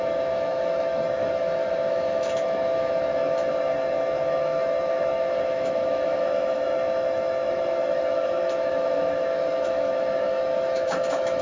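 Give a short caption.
Tatra T6A5 tram heard from the driver's cab while running through the streets: a loud, steady electrical whine that holds one pitch as the speed changes, over rolling rumble, with a few sharp clicks.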